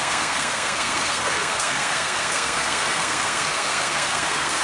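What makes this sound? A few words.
cat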